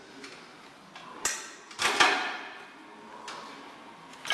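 Metal clanks from a seated calf raise machine: a sharp click, then a loud clank with a ringing tail, and another ringing clank near the end.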